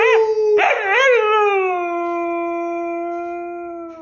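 Siberian husky howling: a wavering start with a short, loud burst just under a second in, then one long steady note that slowly fades.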